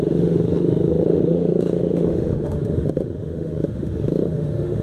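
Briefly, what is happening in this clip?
Dirt bike engine running at low, uneven revs as the bike is worked over loose rock.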